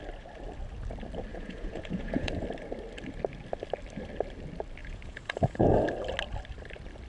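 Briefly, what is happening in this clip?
Underwater water movement heard muffled through a submerged action camera's housing: sloshing and gurgling.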